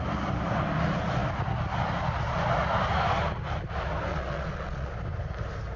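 Wind buffeting the microphone with a steady low rumble, and a rushing noise that swells and then drops off sharply about three and a half seconds in.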